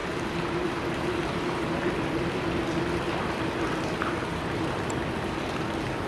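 Steady rushing noise like running water, with a steady hum underneath that fades away about five and a half seconds in.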